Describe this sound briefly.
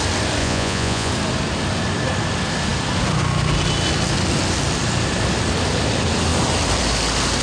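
Steady traffic noise in a flooded underpass: car, motorcycle and auto-rickshaw engines running, with tyres swishing through standing water.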